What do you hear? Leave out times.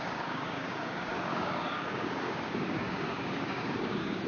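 Road traffic passing close by: motorcycle and car engines with a steady wash of traffic noise.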